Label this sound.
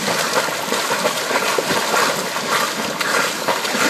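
splashing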